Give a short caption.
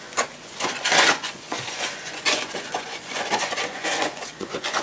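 Cardstock rustling and scraping as a small card box is turned in the hands and its card lid is slid down over the base, with a few soft taps.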